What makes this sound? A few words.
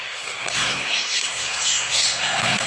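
birds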